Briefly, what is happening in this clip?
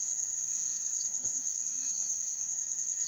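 Steady high-pitched chirring of crickets in the background.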